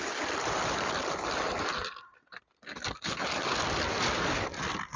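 Crunching and rustling of dry, dying garden plants being pulled and handled, in two spells of about two seconds each with a short pause between.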